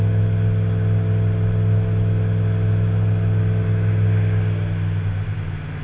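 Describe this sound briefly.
Tow vehicle's engine running while driving with a boat in tow, a steady low drone.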